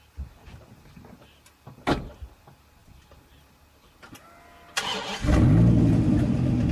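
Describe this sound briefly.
A few light clicks.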